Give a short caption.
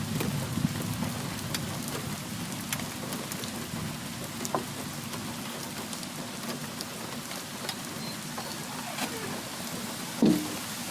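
Steady rain falling during a thunderstorm, with scattered drip ticks.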